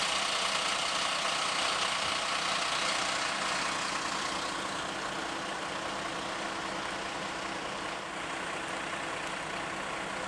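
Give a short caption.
Diesel engines of parked emergency vehicles idling steadily.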